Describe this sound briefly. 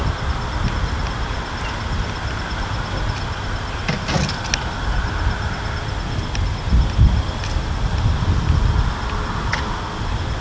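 A road vehicle passing.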